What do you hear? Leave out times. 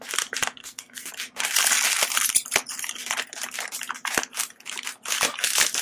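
Close-up chewing and small mouth clicks of someone eating candy.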